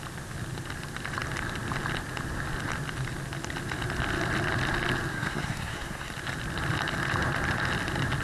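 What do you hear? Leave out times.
Snowboard riding through deep powder snow: a rushing hiss of the board and snow spray that swells and fades, with wind buffeting the camera microphone and light pattering of snow on the camera.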